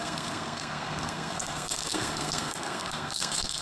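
Foil trading card pack wrapper crinkling and crackling in the hands as a pack is picked up and opened. The irregular crackles start about one and a half seconds in and grow denser near the end.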